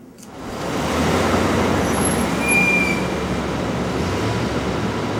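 City street traffic: passing vehicles with a steady low engine hum, fading up about half a second in.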